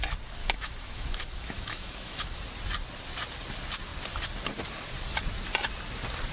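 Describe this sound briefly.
Hands crumbling hard-boiled egg yolks in a plastic bowl, many small clicks and taps over a constant low rumble.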